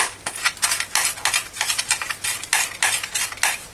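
Kitchen knife chopping scallion against a plate: an uneven run of sharp taps, about three or four a second.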